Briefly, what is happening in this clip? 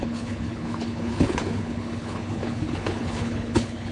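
MAQI industrial sewing machine running steadily, stitching a seam through heavy waterproof canopy fabric, with a constant motor hum.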